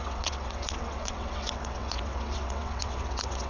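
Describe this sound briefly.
European hedgehog chewing dry cat kibble: a run of irregular, sharp crunches.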